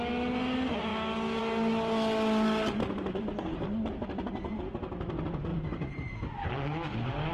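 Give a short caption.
Rally cars' turbocharged four-cylinder engines being driven hard, revving up and dropping back again and again as they accelerate, shift and brake for corners.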